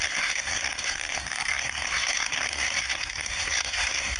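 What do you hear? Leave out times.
A car driving on a wet road in heavy rain: steady tyre and rain noise over a low rumble.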